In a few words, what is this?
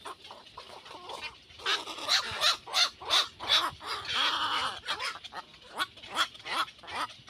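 egret chick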